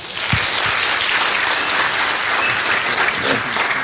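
Congregation applauding, a faint, steady patter of clapping that starts just after the beginning.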